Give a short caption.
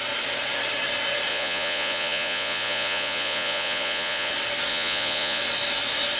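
Bench grinder motor running steadily with a constant hum, while a small metal piece is pressed against the grinding wheel in repeated short passes, each giving a loud grinding hiss. This is the piece's ends being tapered and rounded into a knife-like edge.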